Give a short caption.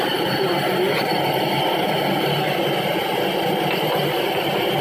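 Steady low mechanical drone, with a couple of faint clicks.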